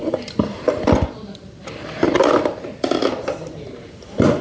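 Hard plastic clicks and rattles from Nerf dart magazines being handled during a reload: a few separate clicks, with a short rustle in the middle and a sharp click near the end.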